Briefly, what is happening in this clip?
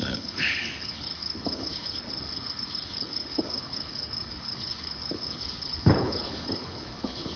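Crickets and other night insects trilling in a steady high chorus.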